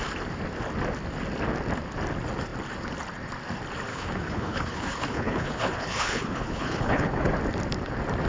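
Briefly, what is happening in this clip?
Wind buffeting the microphone over water splashing and slapping against a kayak's hull as it pushes through choppy water.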